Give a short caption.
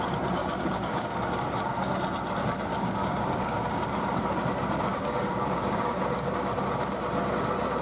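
Landini 8860 tractor's Perkins 4.1-litre four-cylinder diesel running steadily under load, driving a rear rotary tiller that churns through dry soil.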